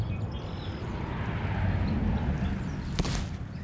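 Grass rustling and handling noise close to a small action camera's microphone, over a low rumble, with one sharp knock a little after three seconds in and faint bird chirps.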